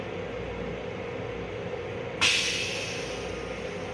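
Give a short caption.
Metro-North M7 railcar toilet running its flush cycle: a steady pump hum with rushing water and a few sharp clunks.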